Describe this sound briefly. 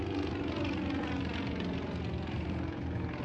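Yak-50 aerobatic plane's nine-cylinder Vedeneyev M-14P radial engine and propeller running hard in a steady drone, its pitch falling slowly as the plane pulls up into a climb.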